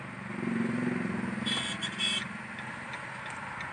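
Road traffic in a jam heard from inside a car: a steady rumble of engines with a low drone that swells and fades over the first couple of seconds. Two short, high-pitched horn beeps come about two seconds in.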